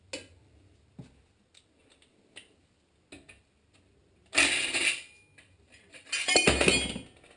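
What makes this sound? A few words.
metal parts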